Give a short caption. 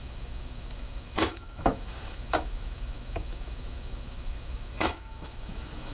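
A few sharp clicks and taps of hand tools against a circuit board while a surface-mount capacitor is desoldered.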